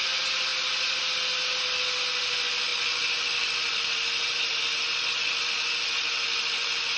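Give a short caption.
Angle grinder with a cut-off wheel starting up and cutting through a stainless steel braided hose wrapped in masking tape: a steady high motor whine under a loud hiss of the cut.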